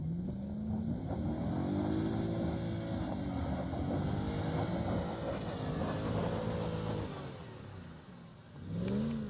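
Volkswagen Touareg V8 engine revving hard under load as the SUV climbs a steep hill, its pitch rising and falling with the throttle. It eases off about seven and a half seconds in, then gives two short revs near the end, the last one loud.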